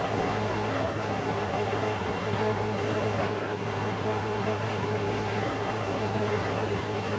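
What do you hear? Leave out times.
Diesel engine of a Komatsu GD505A motor grader running at a steady, unchanging speed, heard close to its exhaust stack: a steady low hum with a faint high whine above it.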